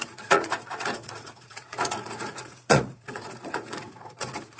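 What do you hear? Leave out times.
Gloved hands working the wiring on a furnace control board: irregular clicks, taps and rustling from plastic harness connectors and wires being pulled and moved. A faint steady low hum runs underneath.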